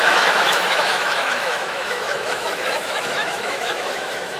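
Audience laughing, loudest at the start and slowly dying down.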